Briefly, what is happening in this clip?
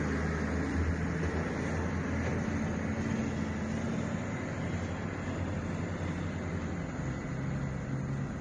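A heavy vehicle's engine running with a steady, noisy roar.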